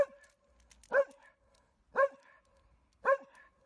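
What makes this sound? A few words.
dog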